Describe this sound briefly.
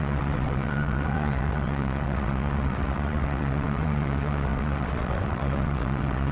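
Steady low rumble with a constant low hum beneath it, unchanging throughout.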